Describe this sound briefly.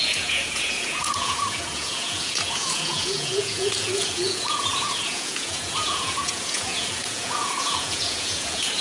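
Birds calling.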